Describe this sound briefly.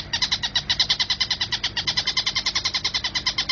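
Oriental dollarbird (tengkek buto) giving a harsh, rapid chatter: a steady stream of fast repeated notes.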